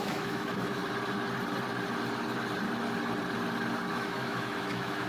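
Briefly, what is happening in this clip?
High-powered countertop blender's motor running steadily at speed, churning a thin batter in its jar.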